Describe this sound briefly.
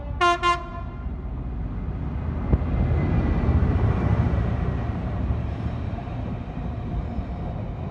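A Class 66 diesel locomotive sounds a few short blasts on its horn as it approaches.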